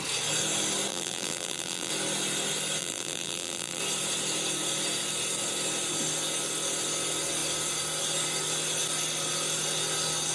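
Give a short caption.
Saw blade on a CNC wood lathe cutting into a wooden baseball bat blank spinning at 3000 RPM, taking a 3 mm pass.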